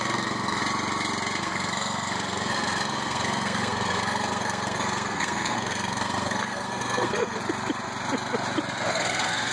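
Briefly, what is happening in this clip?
A racing lawnmower's small engine running steadily.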